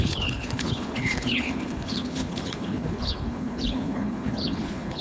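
A horse walking on soft dirt arena footing, its hoofbeats low and soft, while a small bird repeats short chirped notes about twice a second.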